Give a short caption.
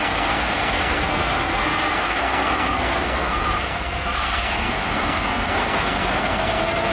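Heavy diesel engines of a Shantui crawler bulldozer and dump trucks running under load.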